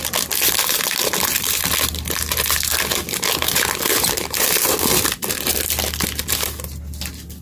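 Foil wrapper of a baseball card pack crinkling and tearing as it is pulled open by hand, a dense crackle that dies away near the end.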